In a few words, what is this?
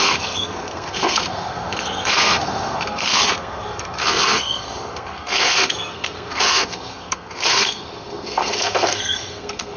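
chainsaw file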